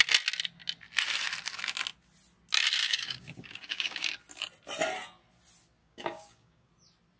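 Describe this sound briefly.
Small round chocolate balls dropped by the handful into an empty plastic blender jar, clattering and rattling against the plastic in several bursts.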